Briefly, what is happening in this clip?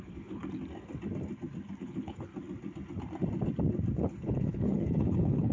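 Small fishing boat's engine running at idle, a steady low rumble, with a few brief knocks.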